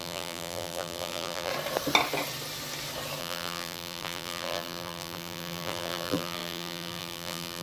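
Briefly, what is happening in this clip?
Chicken curry sizzling in a clay handi as ground tomato is poured in and stirred through with a silicone spatula, over a low steady hum.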